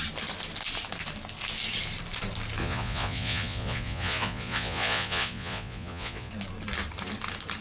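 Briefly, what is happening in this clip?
Foil wrapper of a trading-card pack crinkling and tearing as hands pull it open.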